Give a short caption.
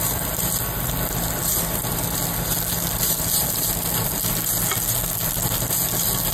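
Red Thai curry paste sizzling and crackling steadily as it fries in oil in a nonstick pan, stirred and pressed with a silicone spatula. A low steady hum runs underneath.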